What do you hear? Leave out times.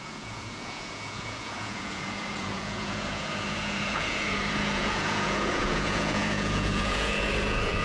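A vehicle's engine drawing near, growing steadily louder.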